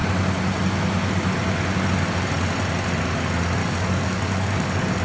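Kubota rice combine harvester running steadily under load while it cuts and threshes standing rice: a continuous engine drone with a low, even hum and the rush of the threshing machinery.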